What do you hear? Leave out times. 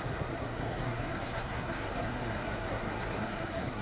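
Steady low drone of a YDM-4 diesel locomotive engine, mixed with the rumble of metre-gauge passenger coaches, heard from an open coach window.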